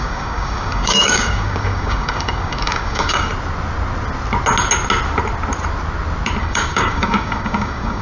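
Steel gearbox parts (gears, spacers and a bearing) clicking and clinking against each other and the gearbox casing as they are fitted by hand, with a sharp clink about a second in and lighter clicks scattered after it.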